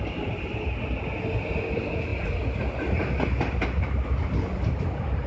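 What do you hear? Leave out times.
Kita-Osaka Kyuko 9000 series electric train pulling out and picking up speed, with a low rumble throughout.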